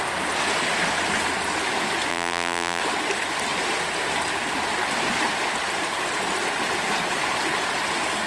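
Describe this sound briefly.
Steady rush and ripple of the Molalla River's current flowing through a rocky channel.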